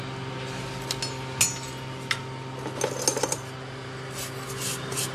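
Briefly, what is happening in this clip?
Steady hum of running repair-bench equipment.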